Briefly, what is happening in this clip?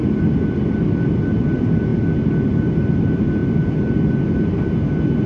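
Steady cabin noise inside a Boeing 737-800 in flight: the low, even drone of its CFM56-7B jet engines and the airflow around the fuselage, with a thin steady whine above it.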